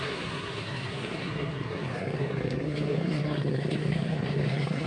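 A motor engine running steadily, its hum growing louder about two seconds in, with a few faint clicks.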